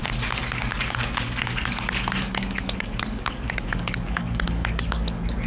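Light applause from a few people clapping by hand, a thin stream of irregular claps that dies away about four and a half seconds in.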